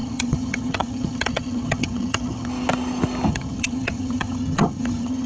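Fishing boat's engine running with a steady low hum, with irregular sharp taps of rain striking close by, one much louder tap near the end.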